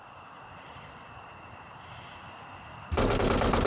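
Rapid knocking of knuckles on a wooden front door: a fast, loud run of raps, about ten a second, starting about three seconds in after quiet room tone.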